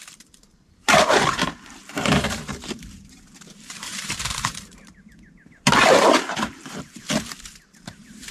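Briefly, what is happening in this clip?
Wet cement mix being scraped and churned in a wheelbarrow with a long-handled tool.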